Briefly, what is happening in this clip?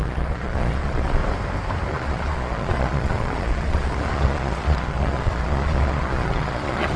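Wind buffeting the microphone over the steady noise of a moving vehicle.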